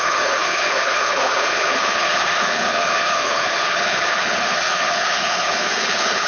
Chainsaw Stihl MSA 200 C
Cutting big piece of wood with the battery powered chainsaw from Stihl.
chainsaw, battery, battery-powered, electric, stihl, kettensaege, wood